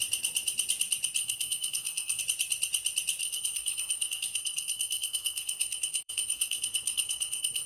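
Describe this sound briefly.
A katydid (belalang kerek, a bush cricket of the family Tettigoniidae) stridulating.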